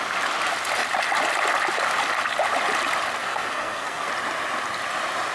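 A dog splashing through shallow pond water and lunging in to swim, with a run of splashes about one to three seconds in, then a faint steady watery hiss.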